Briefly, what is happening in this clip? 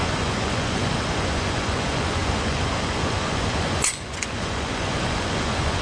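Six sharp cracks from a Walther P22 .22 pistol firing CCI Stinger rounds at a steel target. The shots are unevenly spaced.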